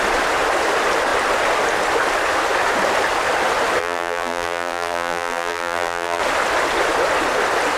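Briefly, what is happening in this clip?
Creek water flowing, a steady, unbroken rush.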